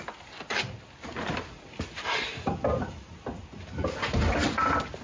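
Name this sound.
wood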